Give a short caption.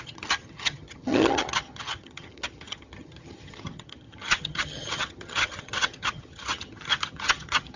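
3x3 speedcube's plastic layers being turned fast by hand during a solve: rapid clicking and clacking in bursts.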